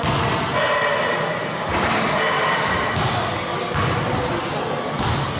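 A basketball bouncing and thudding on an indoor gym floor, a few irregular hits that echo in the large hall.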